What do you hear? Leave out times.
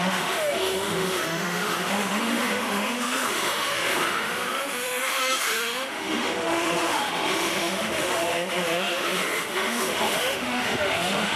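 Several gas-powered 1/5-scale Losi 5ive-T RC trucks racing, their small two-stroke engines revving up and down over one another in constantly wavering, overlapping whines.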